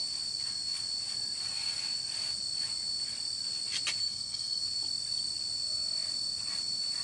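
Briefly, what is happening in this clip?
Insects shrilling outdoors.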